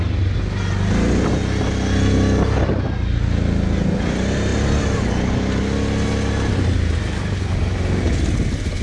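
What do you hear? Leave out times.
Kawasaki KFX 700 V-Force quad's V-twin engine running under the rider, its pitch rising and falling again and again as the throttle is opened and closed.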